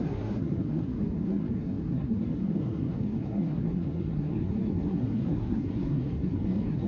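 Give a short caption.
Boeing 737-800's CFM56 jet engines and the rumble of the airframe rolling along the ground, heard inside the passenger cabin, a steady low drone.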